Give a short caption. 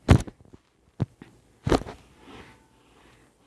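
Handling noise from a handheld recording device: four or five sharp knocks and rubs of fingers against it near the microphone.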